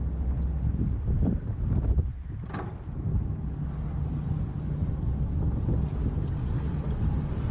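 Wind buffeting the microphone over the steady low running of an idling Yamaha 250 outboard motor, with one short sharp sound about two and a half seconds in.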